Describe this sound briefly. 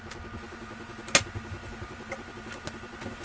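Chef's knife dicing tomatoes on a plastic cutting board: irregular knocks of the blade striking the board, a few much louder than the rest.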